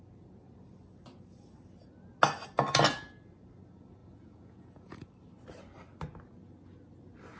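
Kitchen containers being handled on a countertop: a cluster of sharp clinks and knocks, some with a short ring, about two and a half to three seconds in, then a few lighter taps.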